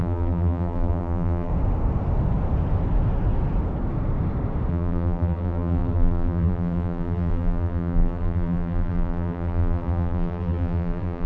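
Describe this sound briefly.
Car driving: a steady rumble of road and engine noise.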